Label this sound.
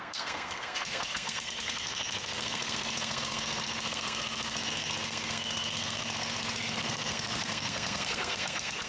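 tractor engine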